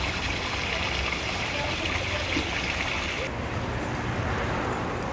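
Steady rushing background noise, like running water. A higher hiss within it stops abruptly about three and a half seconds in.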